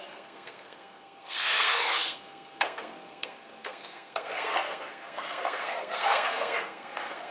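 Long metal spoon stirring curdled milk, chhena curds in whey, in a large aluminium pot: several scraping, swishing strokes, the loudest about one and a half seconds in, with a couple of sharp clicks of metal on the pot.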